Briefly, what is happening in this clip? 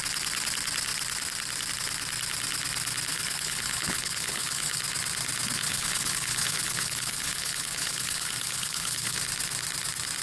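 Homemade single-cylinder model steam engine, machined from aluminium and brass, running steadily at speed: a fast, even chatter of exhaust puffs and clicking from the valve gear.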